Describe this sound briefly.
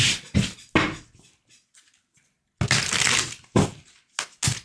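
Tarot deck shuffled by hand.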